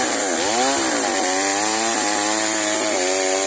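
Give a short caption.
Two-stroke petrol chainsaw at full throttle ripping a log lengthwise, cutting along the grain. The engine note sags as the chain bogs in the cut and climbs back several times.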